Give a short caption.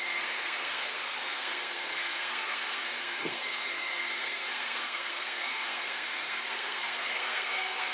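Vacuum cleaner running steadily with a loud rushing hiss and a faint whine, its hose held over the bolted ground bar.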